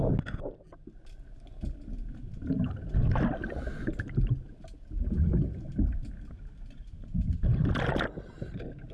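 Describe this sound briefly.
Underwater, a scuba diver's breathing regulator and exhaled bubbles.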